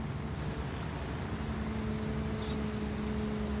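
Vehicle engine running steadily with a low hum, a thin high whine joining about three seconds in.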